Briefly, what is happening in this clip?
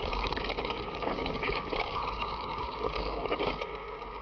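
Mountain bike riding down a dirt forest trail: a steady rush of wind and tyre noise on the bike-mounted camera, with a couple of sharp knocks from bumps in the trail.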